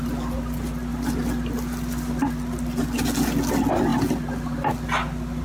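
Clear plastic bread wrapper crinkling as hands pull bread rolls out of it, busiest midway, with three sharp clicks along the way.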